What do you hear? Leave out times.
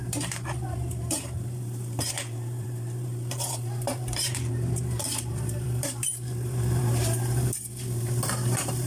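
Metal spatula and tongs scraping and clinking against a metal wok as rice vermicelli noodles are stir-fried, with the noodles sizzling in the pan. A steady low hum runs underneath.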